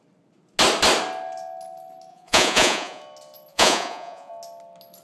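Semi-automatic pistol fired five times, two quick pairs and then a single shot, each shot followed by the ringing of steel targets being hit.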